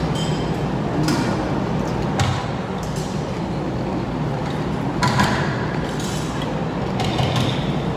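Cutlery clinking and scraping against plates and dishes while eating, several separate sharp clicks over a steady background hum.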